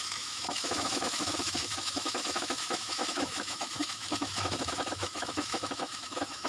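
Spatula stirring and pressing a soft potato and paneer mash in a nonstick frying pan: a run of short taps and scrapes on the pan, a few a second, over a faint steady hiss.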